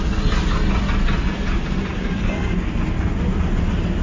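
Steady low engine rumble and rattling road noise from inside a small motor vehicle driving through city traffic.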